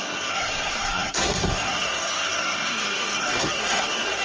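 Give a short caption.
A steady buzzing drone at one fixed low pitch, cut by sharp cracks.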